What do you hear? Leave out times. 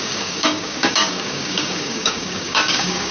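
Metal spatula stirring and scraping through mint leaves and tomato masala frying in oil in a pressure cooker, over a steady sizzle.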